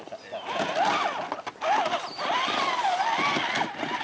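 Electric motor and drivetrain whine of an RC scale trail truck, its pitch rising and falling with the throttle as it is driven, with voices around it.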